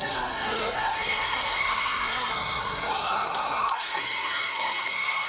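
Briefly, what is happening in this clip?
Live basketball play on a hardwood court: sneakers squeaking in short chirps, the ball bouncing, and shouts and chatter from players and the crowd.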